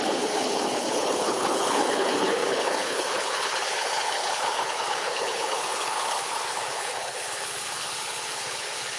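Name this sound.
vehicle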